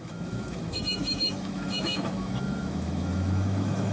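Heavy diesel engine of a wheel loader running steadily as it reverses, its back-up alarm beeping about a second in and again at two seconds.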